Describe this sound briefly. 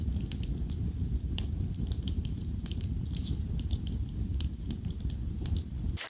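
Campfire burning.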